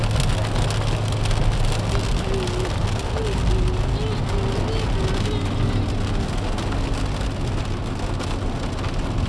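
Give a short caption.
Dodge Challenger R/T's 5.7-litre V8 heard from inside the cabin while driving, a steady low engine note whose pitch rises and falls a little, over the hiss of rain and tyres on a wet road.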